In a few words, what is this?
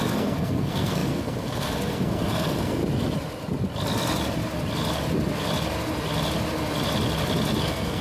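tractor engine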